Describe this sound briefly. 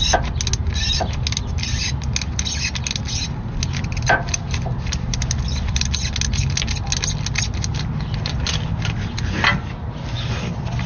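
A ratcheting wrench clicking in quick runs of strokes as a 10 mm bolt is loosened.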